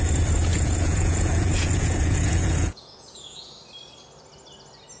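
Outdoor night ambience: a steady high-pitched insect drone over a low rumble and hiss, with a single click near the two-second mark. About three seconds in, the sound cuts off to a much quieter stretch of faint, repeated sweeping chirps from insects or birds.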